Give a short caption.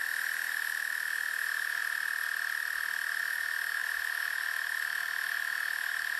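Cycplus A7 electric bike tire inflator running.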